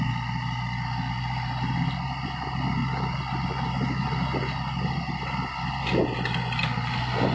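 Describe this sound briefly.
Doosan mini excavator's diesel engine running steadily.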